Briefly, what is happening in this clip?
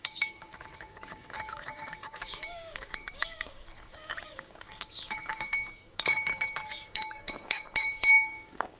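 Metal spoon stirring alum solution in a glass bowl, clinking repeatedly against the glass and the submerged aluminium cylinder head, with the bowl ringing briefly after the strikes.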